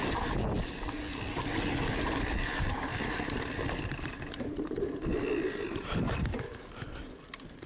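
Mountain bike riding fast over a dirt forest trail, its frame and drivetrain rattling and knocking over bumps, with wind buffeting the on-board camera's microphone. The noise starts abruptly just after the beginning.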